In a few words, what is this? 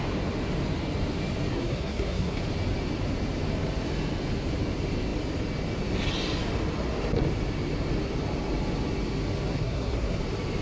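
CNC router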